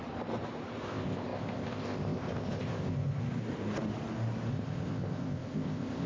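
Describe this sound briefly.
Outboard engines of center-console boats running at speed, a steady drone whose pitch shifts a few times, over the rush and crash of waves and spray against the hulls. Wind buffets the microphone.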